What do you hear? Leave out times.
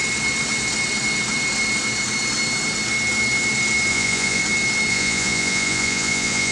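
Electric stand mixer running at full speed with its balloon whisk, whipping eggs and yolks to stiff foam.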